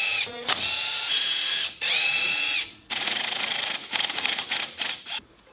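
Cordless impact driver turning the bolts on a winch's gearbox housing, run in four short bursts. Each burst spins up with a rising whine and then holds, and the last one breaks into a rapid rattle as the driver starts hammering.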